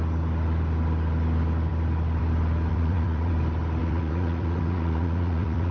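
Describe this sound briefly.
Zenith Zodiac 601 light sport airplane's single propeller engine at takeoff power, a loud steady drone heard from inside the open-canopy cockpit on the takeoff roll.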